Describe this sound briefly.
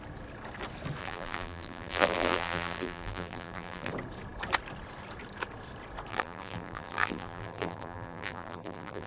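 A cast net thrown from a small boat.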